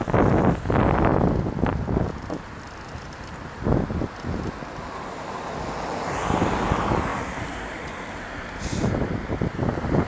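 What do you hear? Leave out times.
Wind buffeting a moving rider's camera microphone in uneven gusts, over the noise of road traffic as a car passes close by.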